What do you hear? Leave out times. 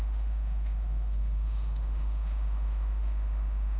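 Steady low rumble of an idling vehicle heard inside its cabin, with faint chewing and small clicks of eating.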